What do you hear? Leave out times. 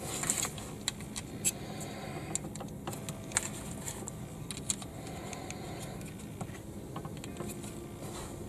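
Small plastic building bricks clicking and rattling as they are handled and pressed together, in many irregular sharp clicks over a faint steady hum.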